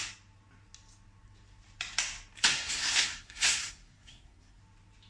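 Paper envelope being torn open and rustled in several short ripping bursts, the longest about two and a half seconds in.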